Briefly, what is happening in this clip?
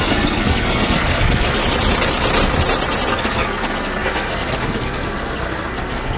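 Diesel engines of a trailer concrete pump and a ready-mix truck running steadily.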